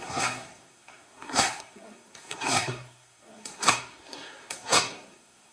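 Needle file scraping across the hard drive pinion of a Makita 5008MG circular saw's gearbox in about five strokes, roughly a second apart. It is a hardness test: the file bites into the gear only reluctantly.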